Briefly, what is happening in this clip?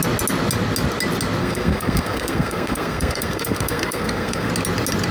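A metal stirrer clinking against a glass measuring cup as melted soft plastic is stirred.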